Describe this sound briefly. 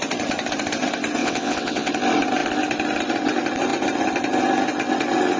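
Chainsaw-derived two-stroke engine in an RC boat, running steadily through a new chrome expansion-chamber exhaust pipe.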